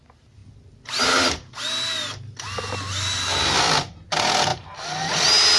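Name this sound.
power drill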